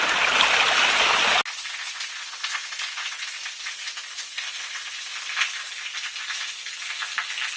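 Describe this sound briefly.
Flowing water in several short takes.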